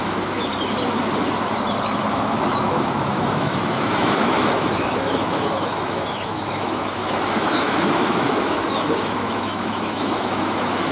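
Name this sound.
sea waves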